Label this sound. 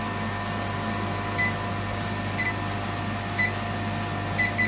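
vacuum coater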